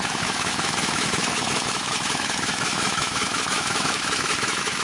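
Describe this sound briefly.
1946 Maytag 72D twin-cylinder two-stroke stationary engine running steadily.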